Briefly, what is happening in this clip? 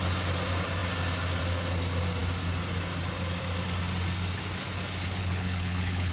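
Tracked rice combine harvester running steadily while cutting and threshing rice: a constant low engine drone under a dense machinery rattle.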